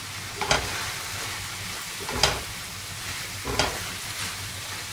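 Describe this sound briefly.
A spoon stirring shredded chicken into a tomato-and-onion masala in a stainless steel frying pan, with irregular scrapes and knocks against the pan over a steady sizzle from the hot pan.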